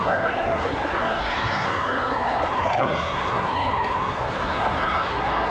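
Swim-meet crowd cheering and yelling, many voices overlapping over a steady din.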